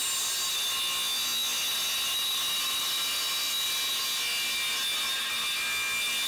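A 10-inch radial arm saw runs at full speed as it is pulled through a pine board, giving a steady, high whine.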